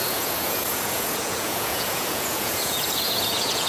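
Steady outdoor background noise, with a faint run of rapid high chirps about three seconds in.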